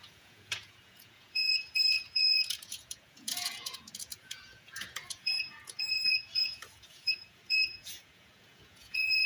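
Handheld pinpointer metal detector giving high short beeps in groups, three about one and a half seconds in, a quick run in the middle and one longer beep near the end, as it is probed through loose brick rubble: it is signalling a metal target, a coin. Faint clatter of stones being moved between the beeps.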